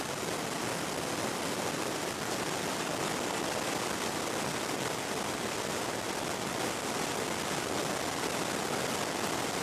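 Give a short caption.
Wind rushing over the microphone of a camera on a moving motorcycle, mixed with road and engine noise, growing gradually louder.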